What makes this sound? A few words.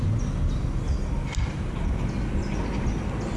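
wind noise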